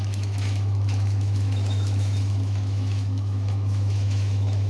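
Liquid pouch packing machine running: a loud, steady low hum with faint, irregular clicks and rattles from its mechanism.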